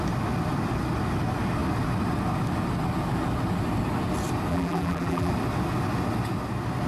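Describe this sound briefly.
Steady cabin noise of a Boeing 747-400 descending on approach: the drone of its GE CF6-80C2 turbofan engines mixed with airflow rush, heard from a window seat inside the cabin.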